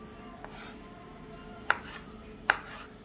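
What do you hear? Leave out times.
Kitchen knife chopping a tomato on a wooden cutting board: a soft knock early.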